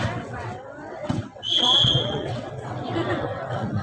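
A volleyball struck hard right at the start, then a single short referee's whistle blast about two seconds in, over background voices.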